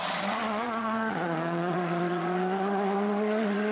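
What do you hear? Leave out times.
Rally car engine running hard at full throttle.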